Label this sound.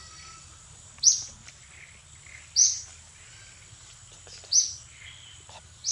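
bird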